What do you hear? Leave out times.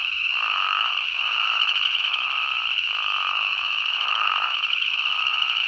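Chorus of spadefoot toads calling.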